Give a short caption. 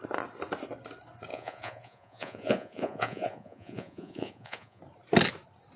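Scattered clicks and knocks of things being handled.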